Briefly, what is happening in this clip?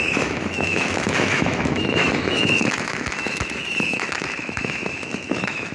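Fireworks and firecrackers going off all around, a dense irregular run of bangs, pops and crackle.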